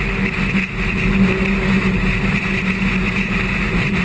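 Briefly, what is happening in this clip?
A car engine running steadily at cruising speed with road and wind noise, its pitch shifting slightly as the car eases off and picks up speed.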